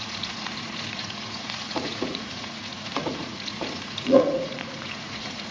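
Chopped onions sizzling in hot oil in a metal karahi, stirred with a plastic slotted spatula that scrapes against the pan every second or so. One louder knock of the spatula on the pan about four seconds in.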